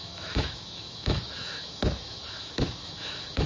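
Gloved punches landing on a freestanding punching bag: five thuds at an even pace, about one every three-quarters of a second.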